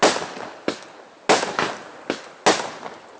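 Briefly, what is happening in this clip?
Fireworks display.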